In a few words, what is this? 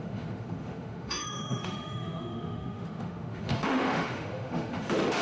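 bell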